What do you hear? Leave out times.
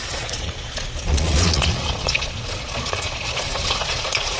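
Chicken kofta balls deep-frying in hot oil in a kadai: a steady sizzle with many small crackles and pops.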